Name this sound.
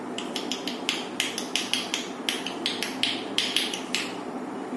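bangles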